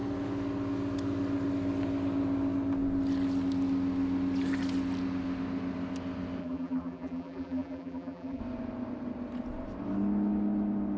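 A boat's outboard motor running at a steady speed. About nine and a half seconds in, its tone drops lower and grows louder.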